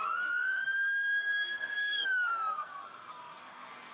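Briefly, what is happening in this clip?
Police car siren wailing.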